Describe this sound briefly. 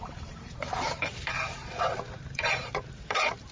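Kitchen knife chopping boiled conch meat on a wooden chopping board.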